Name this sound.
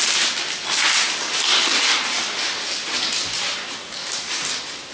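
plastic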